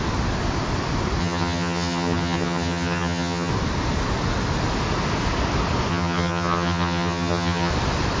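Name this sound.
waterfall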